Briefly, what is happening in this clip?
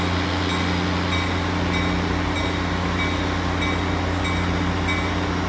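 Diesel-hauled passenger train crawling across a steel girder bridge: a steady low diesel drone with an even hum that holds level throughout.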